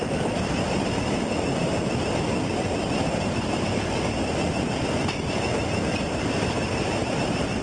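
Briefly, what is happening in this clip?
Freight train wagons rolling past close by: a loud, steady rumble and clatter of steel wheels on the rails.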